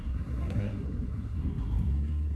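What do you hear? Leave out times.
Car engine and exhaust rumble close by, steady and loud.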